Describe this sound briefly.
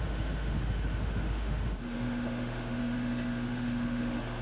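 Work-machinery engine running steadily.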